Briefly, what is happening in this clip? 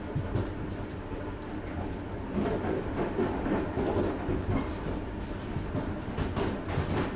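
Train wheels rumbling and clattering over the rails, heard from inside a railway carriage vestibule.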